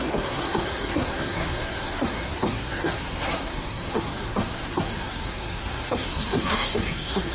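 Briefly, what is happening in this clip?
Union Pacific Big Boy steam train rolling past at close range, a steady rumble with its wheels clicking over the rail joints.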